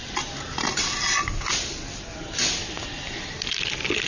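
Metal hoe blade scraping and scooping potting soil on a hard floor and knocking against a plastic pot: a few separate scrapes and knocks, with a quicker run of them near the end.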